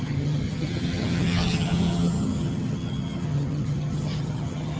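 A motor vehicle's engine running, growing louder to a peak about one and a half seconds in and then easing off, like a vehicle driving past.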